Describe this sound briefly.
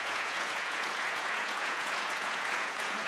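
Audience applauding: dense, steady clapping that breaks out all at once and keeps up without letting off.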